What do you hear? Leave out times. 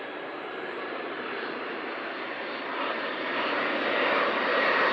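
Boeing 767-300ER's twin turbofan engines on landing approach.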